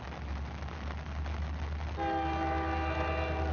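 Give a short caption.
Horn of an approaching freight or passenger locomotive.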